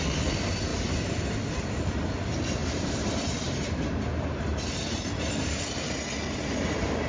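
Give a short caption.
Freight cars of a long train rolling past on a curve: a steady rumble and clatter of steel wheels on rail. High-pitched wheel squeal comes and goes, the wheel flanges grinding against the rail through the curve.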